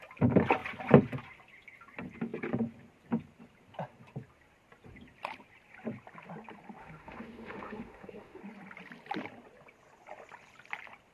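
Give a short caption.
Water splashing beside a wooden boat as something is pulled in over the bow.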